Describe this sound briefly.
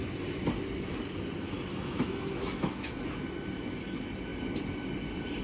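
Vande Bharat Express electric multiple unit rolling slowly past at departure.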